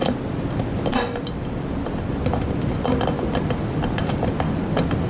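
Screwdriver turning a small screw to fasten a blade bracket to a ceiling fan's motor housing: scattered light metallic clicks, with a louder clink about a second in.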